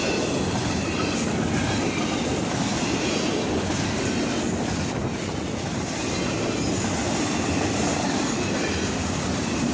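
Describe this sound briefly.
Long intermodal freight train of container and trailer cars rolling steadily past a grade crossing. The wheels make a loud, continuous rumble on the rails.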